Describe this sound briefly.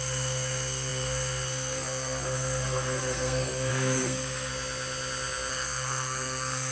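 Stick blender motor running steadily as a hum while it blends soap batter toward trace.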